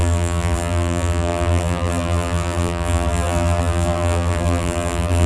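Motorcycle engine running steadily as the bike rides along a rough mountain track.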